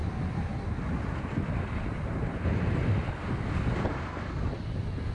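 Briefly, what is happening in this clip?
Airflow of paraglider flight rushing over the camera microphone.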